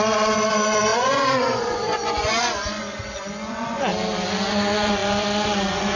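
Quadcopter drone's propellers buzzing steadily, the pitch rising and falling briefly about a second in as the motors change speed.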